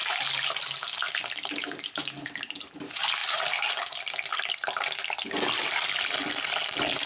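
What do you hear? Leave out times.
Whole peeled boiled eggs frying in hot oil in an iron kadhai, a steady loud sizzle with oil spattering.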